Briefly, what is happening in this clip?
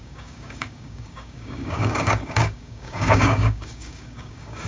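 A scoring tool drawn along a metal ruler across cardstock in several short scratchy strokes, hand-scoring fold lines into the paper.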